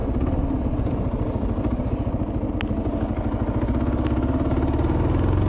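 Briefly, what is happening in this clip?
Motorcycle engine running at road speed, heard from a helmet-mounted microphone under heavy, steady wind rumble.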